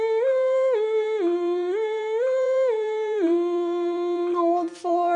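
A woman humming with closed lips in a sustained tone, stepping up a few scale notes and back down in a repeating pattern, each note held about half a second. About four and a half seconds in, the hum breaks off into a few short, sharp breath sounds.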